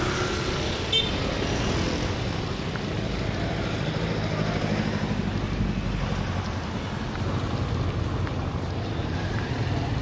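Steady street traffic: cars and motorcycles running past, with a car's engine passing close about halfway through.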